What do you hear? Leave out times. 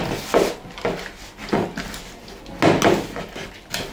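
A hand kneading and pressing crumbly ground-almond dough in a bowl.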